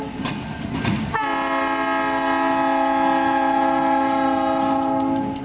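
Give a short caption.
Air horn of a Soo Line EMD SD60 diesel locomotive sounding four blasts, long, long, short, long: the grade-crossing warning. Between the blasts the passing locomotives rumble and the wheels clatter on the rail joints.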